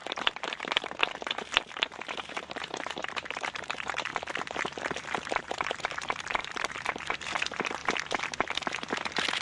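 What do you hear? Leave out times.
A burning grand piano: the fire crackles loudly and densely, a steady stream of fine snaps and pops.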